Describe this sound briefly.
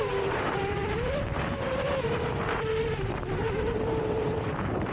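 FPV quadcopter's brushless motors and propellers whining.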